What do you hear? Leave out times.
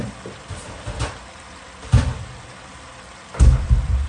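Pork and napa cabbage lumpia filling cooking down in a frying pan: a faint steady sizzle with scattered pops, and a few dull knocks and thumps.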